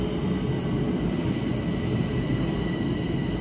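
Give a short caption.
Metro train running along a station platform.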